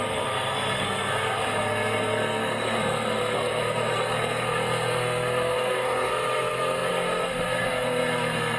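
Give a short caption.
Triumph Tiger 800's three-cylinder engine running under way.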